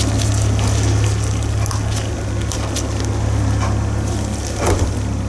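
A steady low hum with about three faint, short clicks and taps from small objects being handled on a wooden desk.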